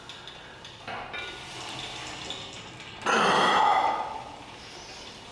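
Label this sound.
breathing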